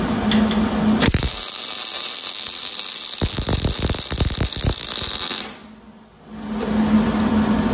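MIG welder arc crackling and sizzling for about four seconds. It strikes about one and a half seconds in and cuts off suddenly, as a reinforcing bead is laid over the tack welds on a steel angle-iron hitch bracket. A steady electrical hum comes before and after the weld.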